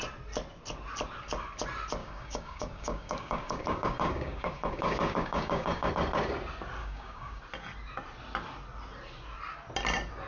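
A cleaver cuts ginger into thin strips on a wooden chopping board: a run of quick knife strikes on the board, speeding up to about five or six a second, that stops about six and a half seconds in. A single louder knock follows near the end.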